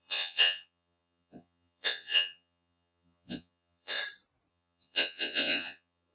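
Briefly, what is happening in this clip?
Kitchen utensils clinking against pots and ceramic bowls while food is served.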